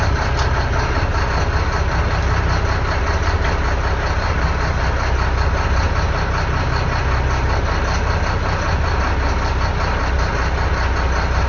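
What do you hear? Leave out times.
Boat engine idling with a steady, even low rumble.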